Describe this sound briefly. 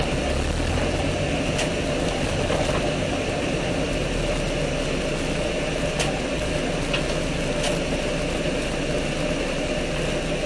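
Honda K20 inline-four with an aftermarket cat-back exhaust, heard from inside the car's cabin as the car slows.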